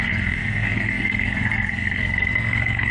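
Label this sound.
animal trill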